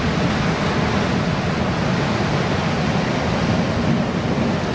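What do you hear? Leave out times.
Ocean surf breaking and washing over a rock wall, with wind buffeting the microphone.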